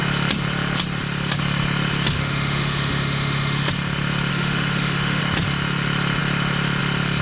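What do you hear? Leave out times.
A portable generator's engine runs steadily under six sharp shots of a pneumatic framing nailer driving nails into roof sheathing.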